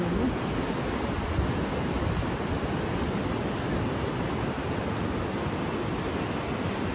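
Steady rush of sea surf under the pier mixed with wind on the microphone. A brief wavering call glides down and back up in the first half-second.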